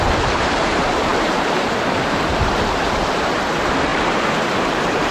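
Rushing white water of a fast mountain stream pouring over rocks: a steady, loud, even wash.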